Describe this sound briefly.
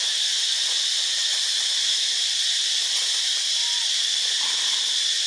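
Steady, high-pitched insect drone filling the air.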